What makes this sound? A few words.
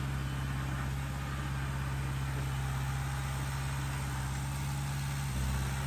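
bulldozer engine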